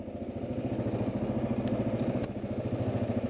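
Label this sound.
motorcycle engine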